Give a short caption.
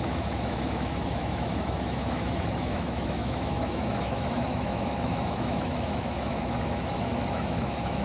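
Grain dryer and augers running at a farm grain-handling site.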